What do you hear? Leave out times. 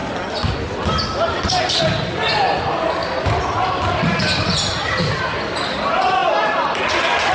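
Basketball being dribbled and bouncing on a hardwood gym floor during a game, under continuous shouting and chatter from players and spectators, echoing in a large gymnasium.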